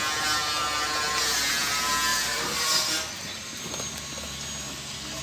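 A steady buzz made of many even tones, which stops about three seconds in and leaves a faint hiss.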